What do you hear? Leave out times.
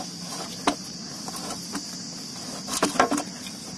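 Steady high-pitched chirring of insects in the background, with scattered light taps and clicks as a hand presses and kneads fresh chhena on an aluminium plate.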